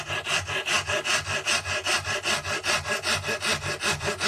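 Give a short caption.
Flat steel file scraping back and forth over the wooden handle scales of a marking knife held in a vise, in quick repeated strokes.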